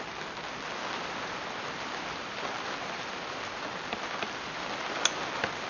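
Steady patter of rain on a tent roof, with a few light clicks in the second half as an Allen key turns bolts through the cart's aluminium plate.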